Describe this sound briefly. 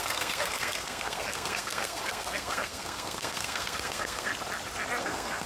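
A large flock of domestic ducks quacking, with many calls overlapping without pause.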